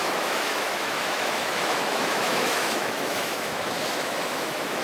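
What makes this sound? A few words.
ocean waves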